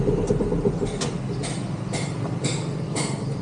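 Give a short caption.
A motorbike engine idling.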